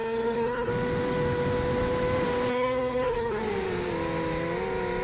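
QAV280 quadcopter's electric motors and propellers whining over a rush of air, heard from the onboard camera. The pitch holds fairly steady, then past the middle splits into several wavering tones as the motors change speed. A thin, steady high whistle runs underneath.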